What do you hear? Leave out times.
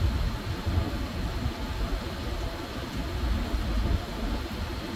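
Road and engine noise heard inside a moving minivan's cabin: a steady low rumble with a soft hiss above it.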